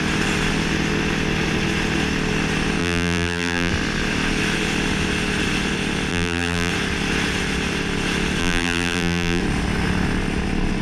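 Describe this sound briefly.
Yamaha YFZ450R quad's single-cylinder four-stroke engine running at a fairly steady pitch while riding along, heard close up from on board, with only mild rises and dips in engine speed.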